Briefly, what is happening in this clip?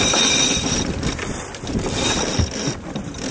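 Sailboat sheet winch ratcheting as the sheet is hauled in around the drum, its pawls clicking in two runs.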